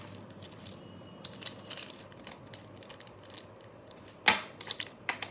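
Plastic LEGO pieces clicking and rattling in a clear zip-lock bag as it is handled, with crinkling of the bag. A louder knock comes about four and a half seconds in, followed by a few smaller clicks, as the bag is set down in a cardboard box.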